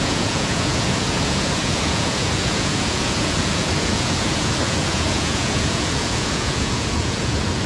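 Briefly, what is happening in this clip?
Steady rush of water falling and splashing from the sprays and spouts of a children's water-play structure into a shallow splash pool.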